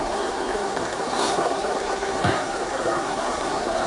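Vauxhall Astra G 1.8 16-valve Ecotec four-cylinder petrol engine idling steadily, ticking over pretty smooth just after a new timing belt and water pump were fitted.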